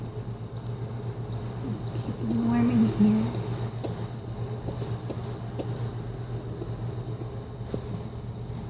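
A baby pigeon (squab) peeping high-pitched begging calls, short rising squeaks about twice a second that die away near the end. A brief low hum-like sound about two and a half seconds in, over a steady low electrical hum.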